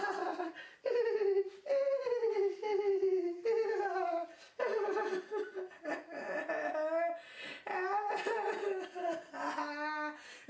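A person's loud, wordless vocal outbursts: a run of drawn-out cries that slide down in pitch, several with a shaky, wavering pitch.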